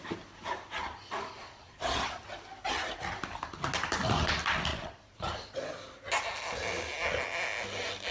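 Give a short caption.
A Boerboel mastiff rough-housing with a person: irregular bursts of breathing and scuffling.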